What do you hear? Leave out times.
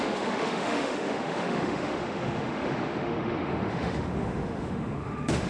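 A continuous rushing noise that eases slightly.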